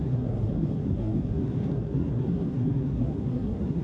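Steady cabin noise of an Airbus A320 in flight, heard from inside at a window seat: an even low rumble with no change.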